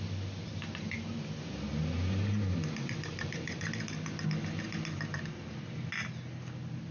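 Metal spoon clinking and scraping against a ceramic bowl and a stainless wire-mesh sieve as a liquid mixture is poured and pushed through. A rapid run of light clicks in the middle, and one sharper clink near the end.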